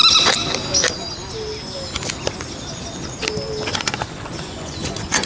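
Metal parts of an old, rusty gun clicking and knocking as they are handled and worked apart by hand. There is a cluster of sharp clicks in the first second, then scattered single knocks.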